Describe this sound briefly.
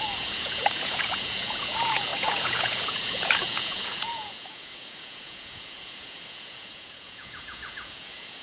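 Insects chirping in a steady fast pulse.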